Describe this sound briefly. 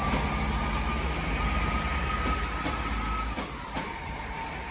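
GWR Turbo diesel multiple unit passing: diesel engines running with a thin, steady whine that rises slightly, and wheels clacking over rail joints.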